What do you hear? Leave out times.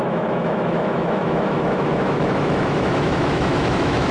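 A sustained drone of steady held tones that slowly swells, with a rushing hiss rising and brightening through it.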